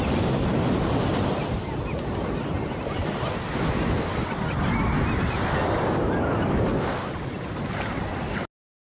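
Ocean surf washing onto a beach, a steady rush that swells twice as waves break, then cuts off abruptly near the end.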